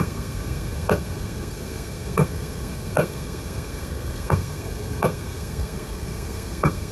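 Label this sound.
remote control button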